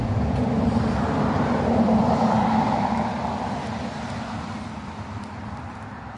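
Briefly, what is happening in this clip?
Road traffic.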